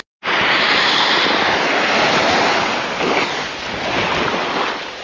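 Surf washing on a sandy beach, with wind on the microphone. The sound drops out for a moment just after the start, then grows fainter toward the end.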